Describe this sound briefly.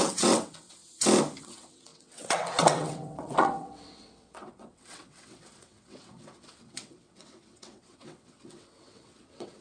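Hand tools working at a truck fender's rusted wheel-well edge.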